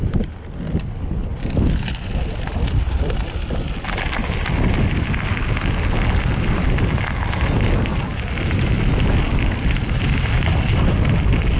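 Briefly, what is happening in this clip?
Bicycle tyres rolling over a loose gravel trail: a steady crackling crunch with a low wind rumble on the microphone.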